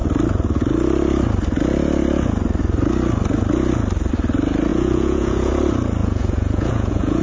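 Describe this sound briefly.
KTM 450 dirt bike's single-cylinder four-stroke engine running under riding load, its pitch rising and falling over and over as the throttle is opened and rolled off.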